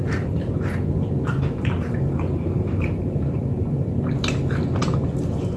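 A person chewing pizza with faint, scattered mouth clicks and smacks, a few of them bunched together about four and a half seconds in.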